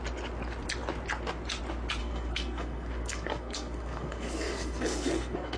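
Close-miked chewing of a big mouthful of rice in black bean sauce: irregular wet smacking clicks from the lips and mouth, with a couple of longer hissier sounds in the middle.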